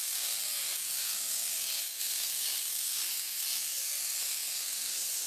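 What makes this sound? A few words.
spray gun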